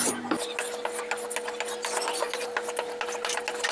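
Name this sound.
knife sharpening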